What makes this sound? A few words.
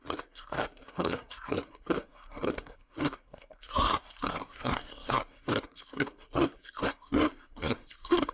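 ice chewing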